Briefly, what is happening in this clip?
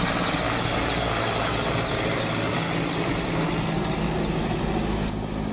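Mi-17 military transport helicopter flying low overhead: loud turbine and rotor noise with a steady, rhythmic beat from the main rotor blades.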